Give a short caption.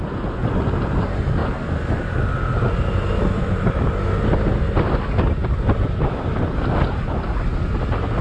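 Heavy wind rush on the microphone over the Yamaha Aerox scooter's single-cylinder engine, running steadily at speed.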